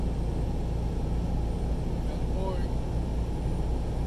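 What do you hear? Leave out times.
Steady low road and engine rumble inside a vehicle's cabin while driving at highway speed.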